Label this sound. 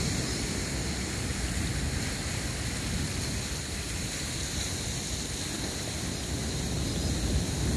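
wind and surf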